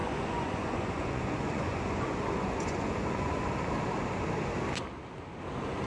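Steady hum of a large airport terminal hall, mostly air-conditioning and ventilation noise. A single sharp click about four and a half seconds in, after which the sound briefly drops.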